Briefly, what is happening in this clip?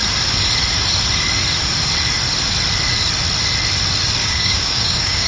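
Crickets chirping steadily: a constant high trill, with a slower run of pulsing chirps beneath it.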